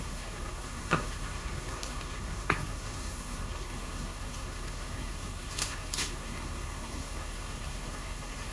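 Keto fries made of almond and coconut flour dough sizzling steadily in hot frying oil in a pan, with a few light clicks of a utensil against the pan about 0.5, 2.5 and 5.5 seconds in.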